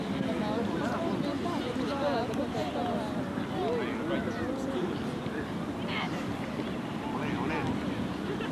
Stroomi Beach Tallinn, binaural
recording from the Sonic Surveys of Tallinn workshop, May 2010